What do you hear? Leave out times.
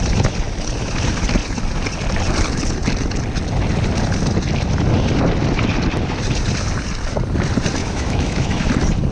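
Wind buffeting an action camera's microphone at riding speed, over the steady rumble of mountain bike tyres rolling on a dirt trail covered in dry leaves. Small clicks and rattles from the bike run through it.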